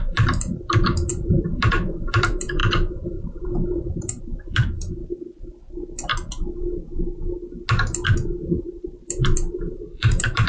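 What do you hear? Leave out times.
Computer mouse and keyboard clicks, at irregular intervals and sometimes two or three in quick succession, over a faint steady hum.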